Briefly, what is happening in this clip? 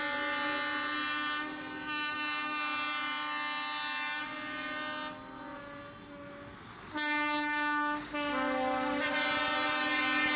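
Lorries in a convoy sounding their air horns.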